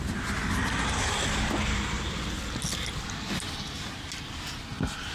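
A car passing by: a low rumble and tyre hiss that swell up over about two seconds and fade away. A single sharp click comes near the end.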